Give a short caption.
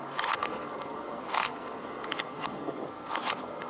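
Rubik's cube being twisted by hand.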